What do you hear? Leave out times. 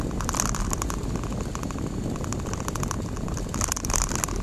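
A car driving along a city street, heard from inside the cabin: a steady run of engine and tyre noise, low and even.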